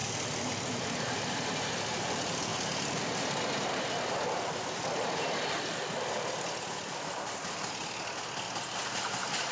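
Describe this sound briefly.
ČD class 749 "Bardotka" diesel-electric locomotive 749 039-4 pulling away with a passenger train, its engine working under load with a high whine that rises steadily in pitch.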